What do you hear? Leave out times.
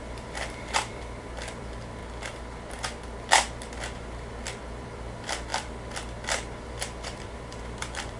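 A 3x3 speedcube being turned one face at a time at an unhurried, irregular pace, as when a scramble is applied before a timed solve: separate plastic clicks, now and then two in quick succession.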